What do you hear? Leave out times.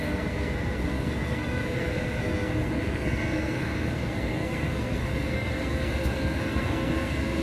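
Traction motors of a British Rail Class 317 electric multiple unit whining as the train pulls away from a station. Several tones climb slowly together in pitch as it gathers speed, over a steady rumble.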